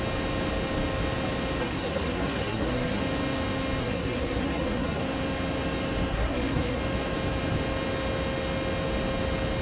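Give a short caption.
Steady drone of a ship's machinery.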